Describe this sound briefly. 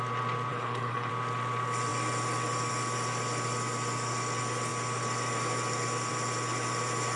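A 12x36 metal lathe running under power while it cuts a scrap steel ring, its gearing giving a steady whine.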